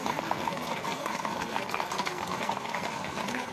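Shod hooves of a column of Camargue horses clopping irregularly on the asphalt as they walk past close by, over a background of crowd voices.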